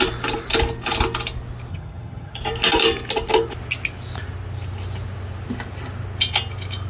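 Socket ratchet clicking as 10 mm nuts are spun off the muffler studs of a mower engine, with sharper metal clinks of the nuts and tool about two and a half seconds in and again near the end.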